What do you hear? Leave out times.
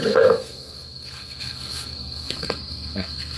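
Crickets chirring steadily.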